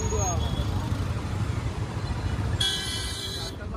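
A vehicle horn honks once, a steady blast of nearly a second, about three seconds in, over a heavy rumble of traffic and voices.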